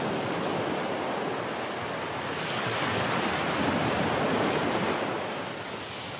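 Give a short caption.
Wind buffeting a phone's microphone.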